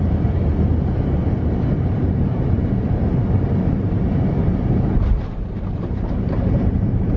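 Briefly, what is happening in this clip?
Steady roar inside an Airbus A330-200's cabin on final approach.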